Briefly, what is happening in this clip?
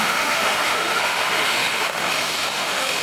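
Diesel engine of a tractor-based log grab loader running steadily under load.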